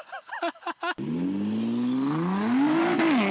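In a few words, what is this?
car engine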